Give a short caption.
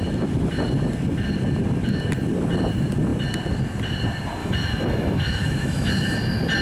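GO Transit bilevel commuter train pulling into the station. High-pitched squealing tones sound over its running noise as it approaches.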